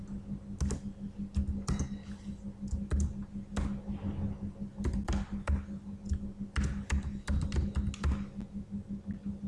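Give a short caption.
Typing on a computer keyboard.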